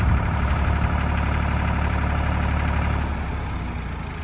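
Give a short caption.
John Deere 5300 tractor's three-cylinder diesel engine running steadily.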